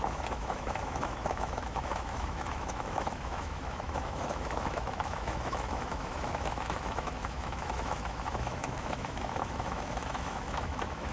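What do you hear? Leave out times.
Footsteps crunching on a gravel path at a walking pace, many small irregular crunches, over a low rumble.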